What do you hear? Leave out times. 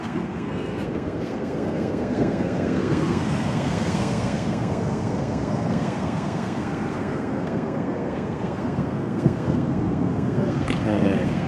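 Surf breaking on a sandy beach mixed with wind buffeting the microphone: a continuous rush that swells and eases a few times.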